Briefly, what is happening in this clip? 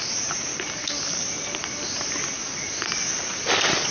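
A man eating roasted meat close to the microphone: rustling, crunching and sharp clicks of chewing and handling, in bouts.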